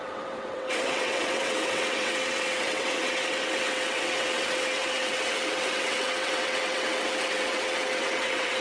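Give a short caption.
Abrasive blast cabinet in use.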